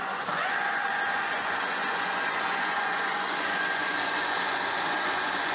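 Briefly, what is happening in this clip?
Dufour 221R milling machine's spindle starting with a click.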